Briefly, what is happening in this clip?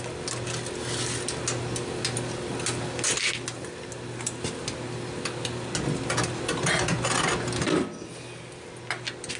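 Scattered metallic clinks and clatters of long steel tongs and parts being handled at an open electric heat-treat furnace, over a steady low hum.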